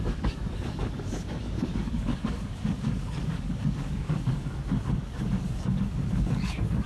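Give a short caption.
Automatic soft-touch car wash heard from inside the car cabin: water spraying and the cloth brushes slapping and rubbing against the body and glass over a steady low rumble.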